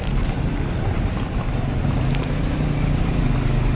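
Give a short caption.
A car driving slowly over a gravel road, heard from inside the cabin.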